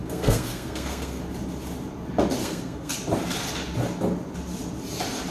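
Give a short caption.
Cardboard box flaps being opened and packaging handled inside the box: rustling of cardboard and paper with several soft knocks and scrapes.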